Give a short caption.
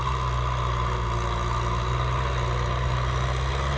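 Kubota M6040SU diesel tractors running steadily under load as they push soil with front blades, a deep, even engine hum.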